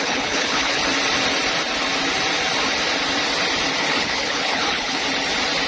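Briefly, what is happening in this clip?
Band sawmill running, its band blade sawing lengthwise through a squared timber.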